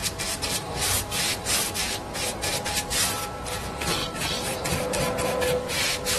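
Bristle brush stroking shellac onto rough, weathered wood: a faint, repeated swish, about three strokes a second.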